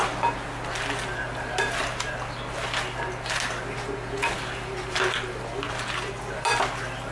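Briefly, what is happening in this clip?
Salad tongs tossing dressed romaine and croutons in a glass bowl: irregular light clinks and taps against the glass amid rustling leaves.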